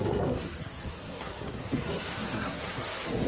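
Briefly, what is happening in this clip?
Small waves washing up the shore in shallow surf, with wind rumbling on the microphone in repeated gusts and hands splashing in the shallow water.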